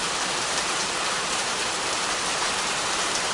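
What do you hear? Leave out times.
Steady rain falling on trees and leafy undergrowth: an even hiss, with a few sharper drop hits.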